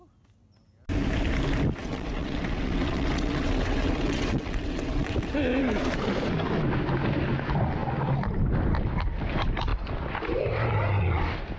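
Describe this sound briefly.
Wind rushing over the mic of a camera mounted on a mountain bike, mixed with the bike rattling and knocking over a rough forest trail at speed.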